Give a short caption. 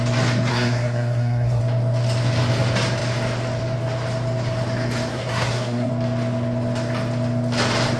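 Motorized raffle ticket drum turning: a steady motor hum under the rustle of paper tickets tumbling inside.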